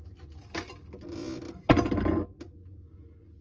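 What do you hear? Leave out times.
A bundle of alarm cables being handled by hand, rustling, with a few sharp knocks and clinks.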